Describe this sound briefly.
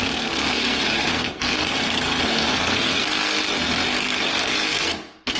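Bosch Impactor cordless impact driver driving a long screw into a wall. Short stop-start bursts come first.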